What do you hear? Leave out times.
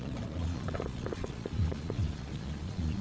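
A crowd of cats eating rice with fish from a metal tray: scattered small wet clicks of chewing and licking.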